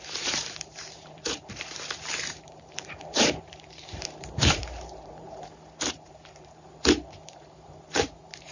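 Hands squeezing and kneading a large mound of slime: a soft crackle broken by sharp pops at irregular intervals, about seven in all.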